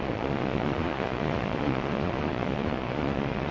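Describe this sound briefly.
Wind rushing over the microphone of a camera moving fast along a road.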